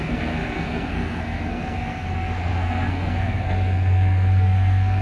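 Diesel train pulling away from the station, with a steady low engine drone that swells about three and a half seconds in and then eases off.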